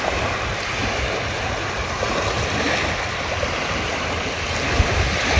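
Small seawater waves lapping on a shallow beach, a steady wash, with wind gusting on the microphone near the end.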